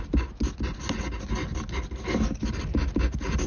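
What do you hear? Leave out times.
Pen writing on paper: a quiet run of small, irregular scratches and taps.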